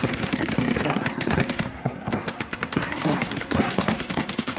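Paintball markers firing rapid, overlapping strings of shots, many cracks a second, with a brief lull about two seconds in.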